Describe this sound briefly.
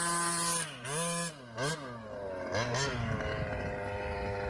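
Losi 5ive-T RC truck's small two-stroke gas engine revving in quick throttle blips and bursts.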